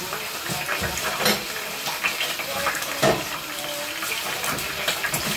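Beef hamburger patty frying in oil in a pan, a steady sizzle with two sharp pops of spitting oil, about one and a half seconds in and again halfway through.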